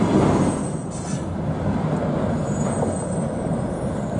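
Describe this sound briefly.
A freight train's wagons rolling past close by at speed: a dense wheel-on-rail rumble with rapid knocks over the rail joints, briefly dipping between wagons.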